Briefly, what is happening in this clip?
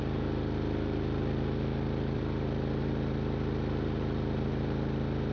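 Harbor Freight Predator 3500 inverter generator's single-cylinder engine running steadily under load while it powers an RV air conditioner, refrigerator and lights.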